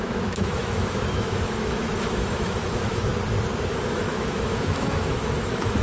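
Honeybees buzzing in a steady hum from an opened hive, with one sharp click about half a second in.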